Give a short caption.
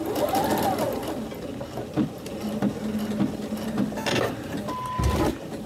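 Domestic sewing machine stitching in two short runs, its motor whirring up in pitch and back down each time.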